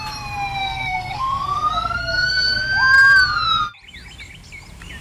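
Police siren wailing, its pitch sliding slowly down, then up, then down again, with a second siren tone overlapping near the end. It cuts off abruptly about three and a half seconds in.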